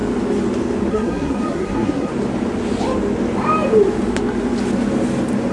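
Steady low indoor background hum, with a short sound that glides up and down in pitch about four seconds in.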